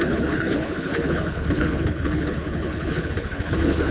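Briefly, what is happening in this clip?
Motorcycle engine running steadily while riding a rough dirt road.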